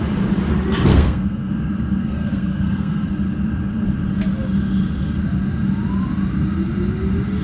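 Inside an S8 stock Metropolitan line train: a steady hum from the standing train, a single loud thud about half a second in, then a slowly rising whine in the last couple of seconds as the traction motors start the train moving.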